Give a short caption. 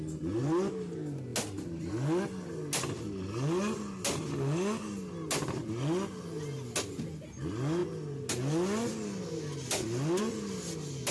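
Car engine being revved over and over.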